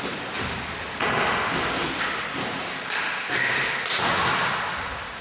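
Bodies landing on gym mats as one martial artist throws the other down and pins them: a sharp thud about a second in, then a few softer thumps around three and a half seconds in.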